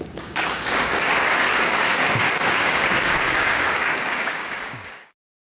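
Audience applauding, swelling up about half a second in, then thinning out and cut off abruptly near the end.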